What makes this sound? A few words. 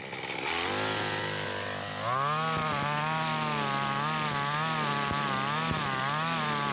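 brush cutter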